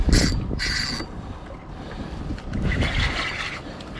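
Spinning reel being worked on a fishing rod: a couple of short mechanical whirring bursts in the first second, with wind rumbling on the microphone.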